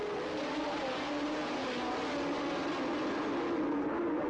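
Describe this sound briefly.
Several 1970s Formula One racing engines running and revving together, their notes overlapping and rising and falling.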